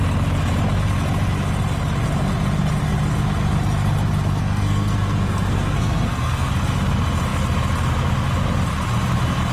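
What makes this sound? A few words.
truck engine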